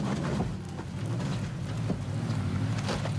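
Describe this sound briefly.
Subaru Forester XT's turbocharged flat-four engine revving up and down as the car crawls over a wet, rocky trail, with a steady hiss and scattered sharp clicks and knocks of stones under the tyres.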